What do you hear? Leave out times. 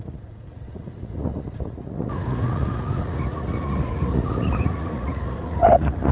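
Vehicle engine running while driving along a road, with wind buffeting the microphone.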